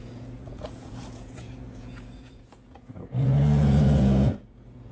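A 1937 Zenith 6S128 tube radio powering up on reduced voltage through a dim-bulb current limiter. Over a faint steady hum, a sudden loud buzzing hum with a raspy edge bursts from it about three seconds in, lasts about a second, then cuts off abruptly. It is unexpected.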